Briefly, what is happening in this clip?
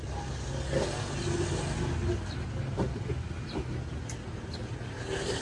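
A motor vehicle's engine running with a steady low rumble, with a few sharp knocks from cardboard parcels being handled and set down.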